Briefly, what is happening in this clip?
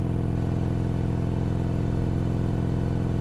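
Harley-Davidson Iron 883's air-cooled 883 cc V-twin engine under way.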